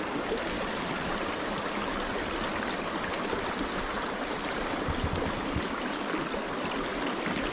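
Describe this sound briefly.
Small creek flowing steadily with a good amount of water: a constant sound of running water.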